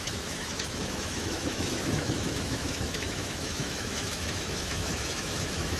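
Heavy hail falling hard: a dense, steady pelting of hailstones on the surfaces around, with a few sharper ticks of single stones striking close by.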